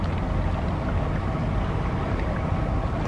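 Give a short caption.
Steady engine-like drone with several held tones, with wind rumbling on the microphone.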